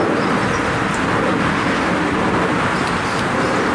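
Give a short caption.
Steady outdoor background noise with a distant engine drone.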